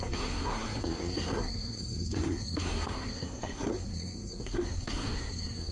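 Insects droning steadily at a high pitch, with soft, irregular knocks and squelches of handling close by.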